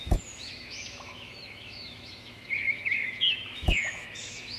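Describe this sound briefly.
Small birds chirping and twittering without pause.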